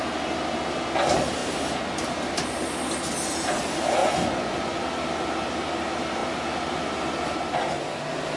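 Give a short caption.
Steady machine hum of a powered-up Mighty Viper VT-30GL CNC lathe, made up of several steady tones.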